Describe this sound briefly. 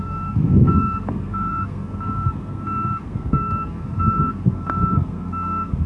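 Reversing alarm of an articulated dump truck backing up, beeping in an even, rapid train over the low rumble of diesel engines.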